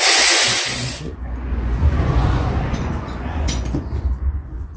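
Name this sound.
spray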